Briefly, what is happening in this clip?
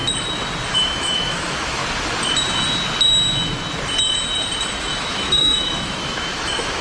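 Steady rush of flowing water, with a small bell tinkling in short, irregular chimes over it.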